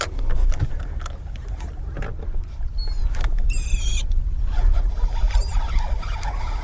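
Wind rumbling on the microphone over choppy water, with a few sharp clicks of rod and reel handling. A bird gives short, high, wavering calls about two and a half seconds in and again about a second later.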